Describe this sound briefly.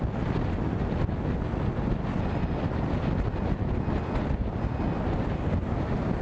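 Loud, steady wind rushing over the microphone of a camera on a moving motorcycle at cruising speed, with road and engine noise blended underneath.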